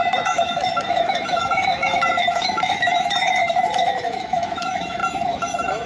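Livestock bells ringing steadily and continuously, with short animal calls among them.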